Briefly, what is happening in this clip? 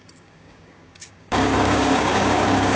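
Round-column milling machine running with an end mill cutting a steel bar: a steady motor hum with cutting noise.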